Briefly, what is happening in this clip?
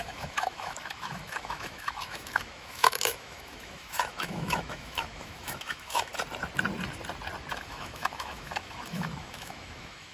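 Giant panda biting and chewing raw pumpkin: a steady run of irregular wet crunches and clicks.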